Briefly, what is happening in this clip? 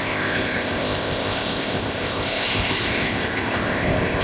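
Freight train cars rolling past on a curve: a steady rumble and clatter of steel wheels on the rails, with short high-pitched wheel-flange squeals coming and going.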